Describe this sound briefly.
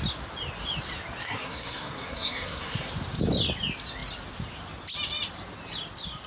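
Many small aviary birds, finches and softbills, chirping and calling, with short high notes overlapping throughout.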